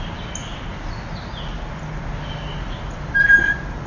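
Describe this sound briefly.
Blue jay calls of two kinds.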